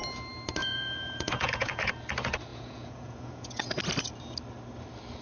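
Light metallic clicks and clinks of a screwdriver being handled at the opened side panel of an air-conditioner condenser unit, in short clusters, with one sharp ringing clink about half a second in.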